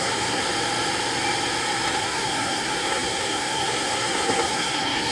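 TIG welding arc on titanium tubing under argon shielding, run with no pulse: a steady, even hiss.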